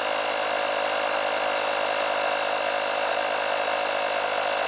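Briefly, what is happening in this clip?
Small 12-volt tyre-inflator compressor from a Dunlop Tech tyre repair kit switching on abruptly and running at a steady pitch, building pressure with its gauge near 2 bar.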